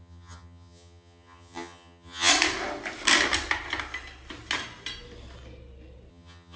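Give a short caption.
Ornate metal scrollwork clock being handled on a countertop.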